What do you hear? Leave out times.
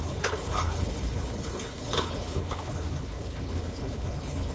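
A large aluminium pot of rice cooking on a gas hob gives a steady sizzling hiss, while a metal slotted spoon stirs it with occasional scrapes and clinks.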